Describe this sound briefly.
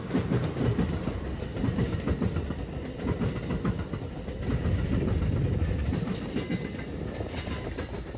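Amtrak passenger train, a Siemens Charger diesel locomotive pulling single-level coaches, passing at speed: a rumble with rapid clickety-clack of wheels over the rail joints.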